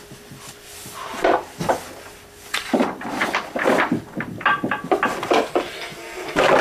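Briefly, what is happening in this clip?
Clatter of a child's plastic toys being handled.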